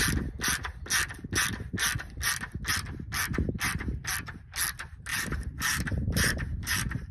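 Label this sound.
ratchet wrench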